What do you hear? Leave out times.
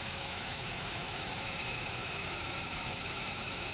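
F-22 Raptor jet engines running on the ground: a steady high whine over continuous rushing noise.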